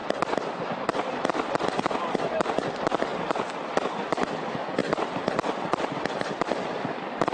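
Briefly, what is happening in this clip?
Jonathan's Fireworks Firestorm, a 134-shot single-ignition firework cake, firing in a rapid continuous barrage.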